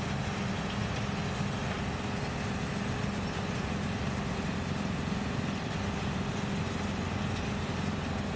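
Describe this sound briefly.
Industrial wood chipper with a large electric motor running, a loud, steady mechanical din, with an excavator's engine running alongside.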